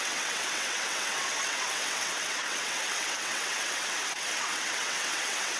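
Waterfall: a steady, loud rush of falling water with no let-up.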